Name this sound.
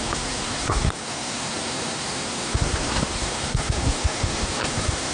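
hum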